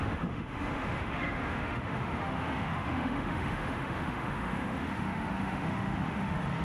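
Steady city street traffic noise: car engines running and tyres on the road around a busy intersection.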